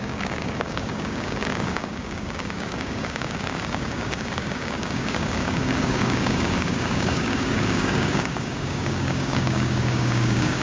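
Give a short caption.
Steady hiss of rain falling.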